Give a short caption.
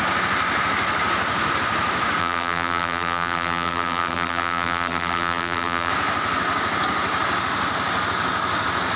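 Engine-driven mobile rice huller running steadily while unhusked rice is milled through it, its engine hum and the rushing of grain overlaid by a steady high whine.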